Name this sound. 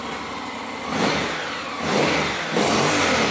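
motorcycle engine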